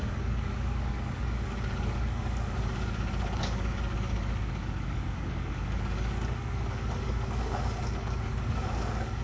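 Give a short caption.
Diesel engines of small dump trucks and a Komatsu D51PX bulldozer running steadily as the trucks back up and tip soil.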